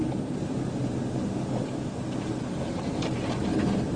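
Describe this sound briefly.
Car running at low speed heard from inside the cabin: a steady low engine and road hum.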